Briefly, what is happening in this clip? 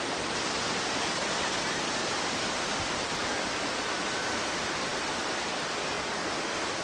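Ocean surf breaking and washing up a sandy beach.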